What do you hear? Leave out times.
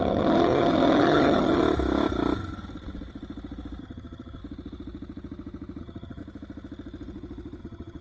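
Honda 400EX ATV's single-cylinder four-stroke engine revving hard under throttle while riding, with brief drops off the throttle now and then.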